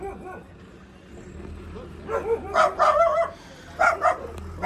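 Several dogs barking at a passer-by in quick runs of sharp barks, starting about two seconds in and again near four seconds.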